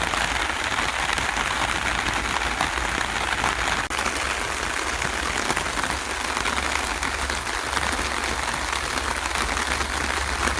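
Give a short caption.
Steady rain falling on plants and ground, an even hiss.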